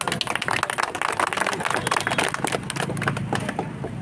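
A small crowd clapping by hand, a fast, dense run of claps that thins out near the end.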